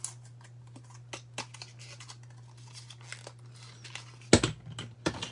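Hands struggling to open the package of a small eyeshadow tin: crinkling and tearing of the wrapping with scattered small clicks, and one louder knock about four seconds in.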